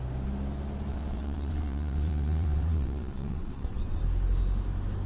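Four-wheel-drive vehicle driving on beach sand, heard from inside the cab: a steady low engine drone with road noise.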